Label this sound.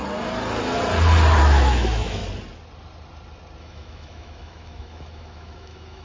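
truck engine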